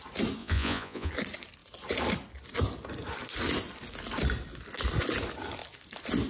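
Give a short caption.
Glossy slime mixed with clay and glitter being kneaded and squeezed by hand in a glass dish, giving a stream of irregular clicks and crackles.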